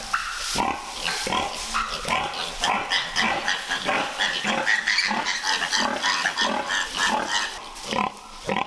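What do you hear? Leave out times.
A domestic sow and her piglets grunting in a rapid run of short calls.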